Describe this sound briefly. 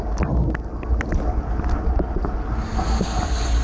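Portable dishwasher running, heard from inside the tub through a GoPro's waterproof housing: a steady low pump hum under spraying, splashing water, with irregular sharp taps.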